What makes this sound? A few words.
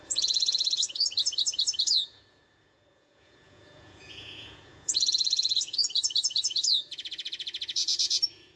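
goldfinch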